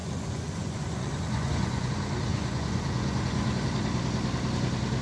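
Truck engine running while driving, heard inside the cab: a steady low drone that grows a little louder about a second in.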